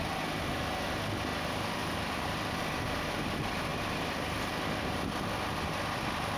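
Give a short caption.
Heavy-haulage truck's diesel engine running steadily at low revs while it pulls a heavy trailer at walking pace.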